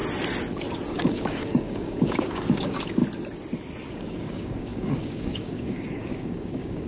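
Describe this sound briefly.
A steady low rumble of wind on the microphone.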